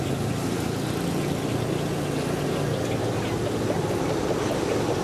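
Steady roar of a street-cart wok burner, mixed with passing road traffic.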